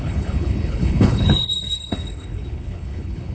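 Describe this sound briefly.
Loaded coal hopper cars rolling past on rails.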